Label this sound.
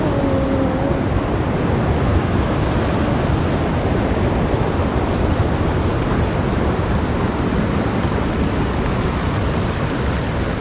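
water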